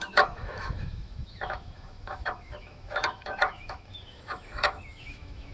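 Irregular metallic clicks and clinks of hand tools working on the blade guide of a portable bandsaw sawmill.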